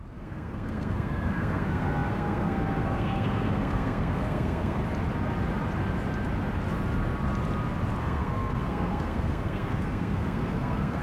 四號公園, Zhonghe Dist., New Taipei City - garbage truck on arrival
garbage truck on arrival, in the Park, Sony ECM-MS907+Sony Hi-MD MZ-RH1